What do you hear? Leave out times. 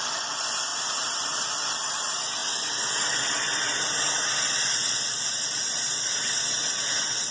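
A steady, loud hiss of gas from brazing a refrigeration filter-drier with a torch while a nitrogen purge flows through the copper lines.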